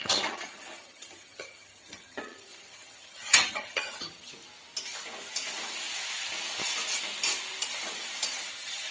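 Steel plate lid clinking against an aluminium kadai and clanking as it is lifted off, loudest about three and a half seconds in. From about four and a half seconds in, fish head and cabbage frying with a steady sizzle while a metal spatula stirs and scrapes the pan.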